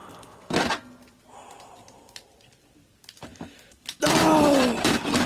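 Plastic wrestling action figures handled and knocked against a toy wrestling ring: a sharp thud about a second in, then faint clicks and taps. A little after four seconds a voice lets out a loud, falling 'ohh', followed by more small taps.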